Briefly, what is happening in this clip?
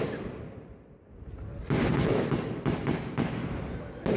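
Aerial firework shells bursting.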